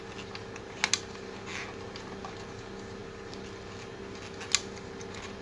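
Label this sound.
capacitor handling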